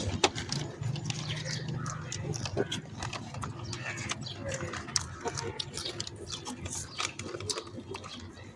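Close-up chewing of a raw yardlong bean: a run of small, irregular crisp crunches and clicks as it is bitten and chewed.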